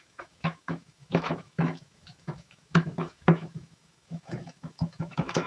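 Knife slicing raw chicken breast on a plastic cutting board: faint, irregular clicks of the blade against the board and short scraping cutting strokes.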